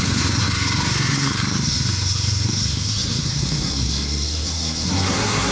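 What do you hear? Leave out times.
Yamaha Warrior 350 quad's air-cooled single-cylinder four-stroke engine running through an FMF exhaust with the baffle removed. It revs as it pulls away, rising in pitch several times, fades as the quad rides off, and grows louder again as it comes back.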